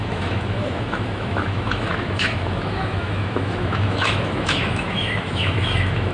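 Close-miked eating sounds: fingers mixing rice and curry, then chewing with wet mouth clicks and smacks, the sharpest click about four seconds in. A few faint short high chirps near the end.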